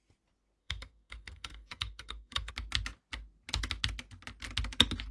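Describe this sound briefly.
Fast typing on an Akko 5075B Plus mechanical keyboard with factory-lubed Akko V3 Cream Blue tactile switches and PBT keycaps.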